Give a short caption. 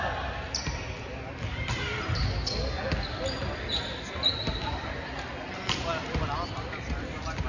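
Volleyballs being hit and bouncing on a hardwood gym floor during a spiking drill: irregular sharp smacks that echo in the large hall.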